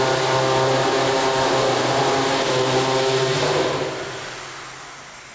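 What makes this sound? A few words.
engine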